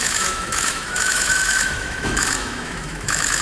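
Many press cameras' shutters clicking in several rapid bursts, the photographers firing away at a posed handshake.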